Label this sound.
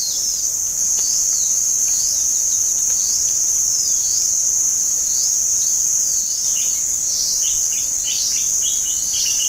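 insects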